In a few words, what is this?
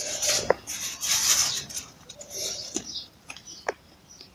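cat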